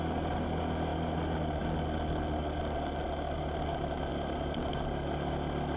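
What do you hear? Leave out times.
A vehicle's engine running steadily on the road, with road noise.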